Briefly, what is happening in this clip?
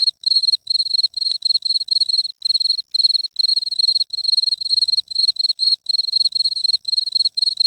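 Crickets chirping at night: a steady run of regular, evenly spaced, high-pitched chirps.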